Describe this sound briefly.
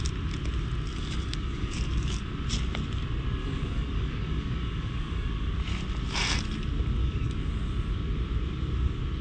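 Steady low rumble of wind on the microphone, with light rustling and scattered clicks from the petting and the cat moving against leaves.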